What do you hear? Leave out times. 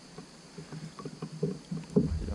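A small jundiá catfish is brought to the surface beside a kayak and lifted out of the water: scattered light splashes and clicks.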